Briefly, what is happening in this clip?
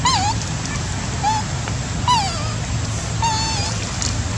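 Baby long-tailed macaque crying.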